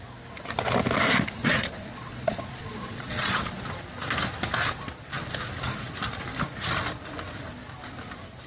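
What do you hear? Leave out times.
Hands mixing pieces of rui fish with salt and turmeric.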